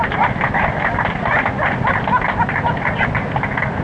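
A busload of people laughing together, many voices in a dense, choppy mix, heard on a home cassette recording with a dull, muffled top end.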